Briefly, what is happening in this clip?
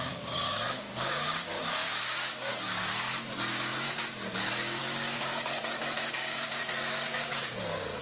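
Rock-crawler buggy's engine revving up and down under load as it climbs a stepped rock ledge, its pitch rising and falling several times.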